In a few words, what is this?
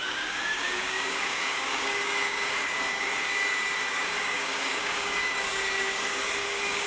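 wall sander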